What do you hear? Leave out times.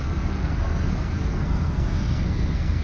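Steady low rumble of a moving vehicle, engine hum and road noise, with some wind noise on the microphone.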